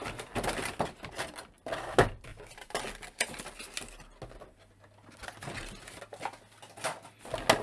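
Action-figure packaging handled by hand: the clear plastic blister tray and cardboard insert crinkling, scraping and clicking as they are pulled from the box, in irregular bursts with a quieter stretch a little past the middle.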